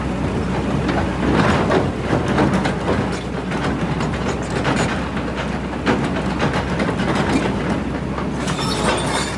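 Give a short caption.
A Kobelco hydraulic excavator's diesel engine runs steadily under load while its steel bucket scrapes and knocks against boulders and loose rock. Irregular clunks and grinding scrapes sound over the engine.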